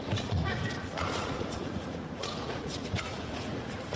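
Badminton rally in a women's doubles match: sharp cracks of rackets striking the shuttlecock, about five hits roughly a second apart, over the steady background of an indoor arena.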